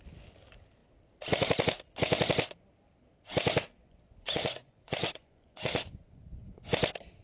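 M4-style airsoft rifle firing on full auto in quick bursts: two longer bursts of about half a second, then five short bursts, each a fast run of sharp shots.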